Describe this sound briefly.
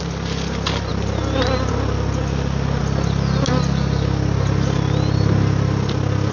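Honeybees buzzing around open hives in a steady, wavering hum.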